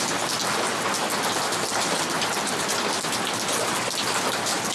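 Steady rain falling, with many separate drop hits ticking through a constant hiss.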